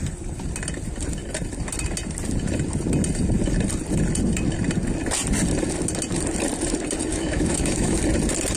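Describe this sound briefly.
Mountain bike ridden downhill over a rough dirt trail: a steady rumbling rush with frequent sharp clicks and rattles from the bike.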